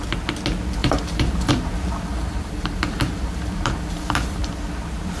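Light, irregular clicks and taps of a DOM iX dimple lock's small metal key pins being taken out of the plug and set down on a rubber pinning mat.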